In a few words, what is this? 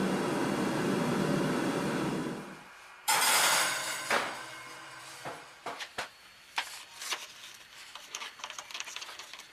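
forge fire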